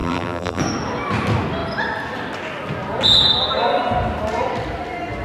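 Basketball dribbling on a hardwood gym floor, a thud every half second or so, under indistinct voices echoing in the hall. Short sneaker squeaks come in, and a brief high-pitched squeal a little past halfway is the loudest sound.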